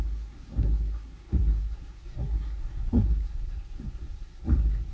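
Kayak paddle strokes in the water: a short swoosh-and-thud about once a second, six in all, with a pause before the last.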